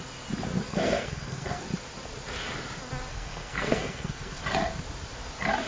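Two lionesses feeding on a wildebeest carcass, with short growls and chewing sounds about once a second.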